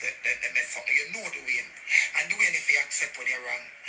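A person talking, played back through a phone's small speaker, so the voice sounds thin.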